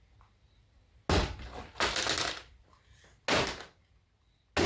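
Sledgehammer smashing the wooden frame of a rear-projection TV cabinet: four heavy blows, the second followed by about half a second of splintering and clattering.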